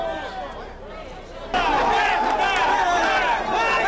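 Several people's voices overlapping, typical of spectators shouting at a football match. The voices get suddenly louder a little under two seconds in.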